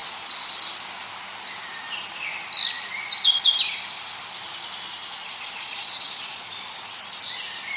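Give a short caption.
Birds chirping over a steady hiss of background noise.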